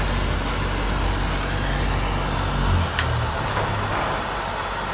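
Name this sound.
torch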